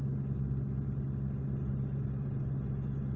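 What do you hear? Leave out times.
Pickup truck driving at a steady low speed, heard from inside the cab: an even engine and road hum with a constant low drone.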